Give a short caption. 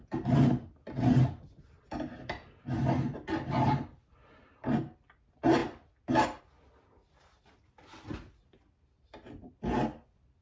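Hand file strokes across a small brass wedge clamped in a bench vise, shaping it into a wedge.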